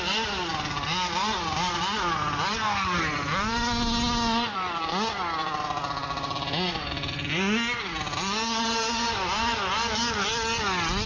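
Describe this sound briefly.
Taylor 50cc two-stroke engine of a Kraken Vekkta 1/5-scale RC buggy, revving up and falling back again and again as the car is driven around the track.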